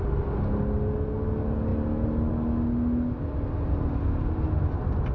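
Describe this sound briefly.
Porsche 911 flat-six engine heard from inside the cabin while it is driven hard on track.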